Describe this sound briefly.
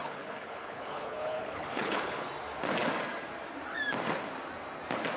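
Fireworks display.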